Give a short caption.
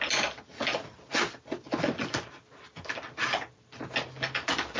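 Rummaging through craft supplies: a string of separate knocks, clicks and rustles as things are moved about and a drawer or box is handled.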